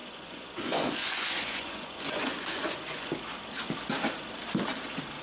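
Cardboard box and card packaging being handled: a loud rustle about half a second in as items are lifted out, then scattered light taps and knocks, with one sharper knock near the end.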